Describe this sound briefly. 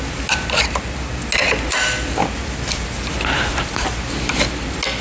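Open-end wrench clicking against the hex nut of a pressure washer's high-pressure line at the pump head as it is fitted and tightened: about ten sharp metallic clicks, unevenly spaced, a few with a brief ring.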